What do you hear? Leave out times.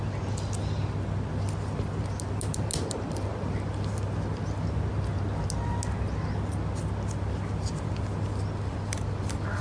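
Small hard plastic model-kit parts clicking and tapping in gloved hands.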